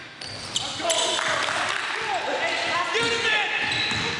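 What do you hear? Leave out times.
Game sound in a gym: rubber sneaker soles squeaking on the hardwood court in short, bending chirps, a basketball bouncing, and indistinct players' voices, all echoing in the hall.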